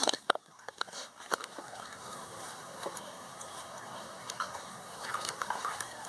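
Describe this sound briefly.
Labradoodle puppies wading and playing in a shallow plastic kiddie pool: water sloshing, with many small, irregular splashes.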